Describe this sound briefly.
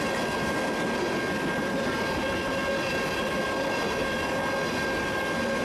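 Freight train of tank cars rolling past with steady wheel clatter over the rail joints.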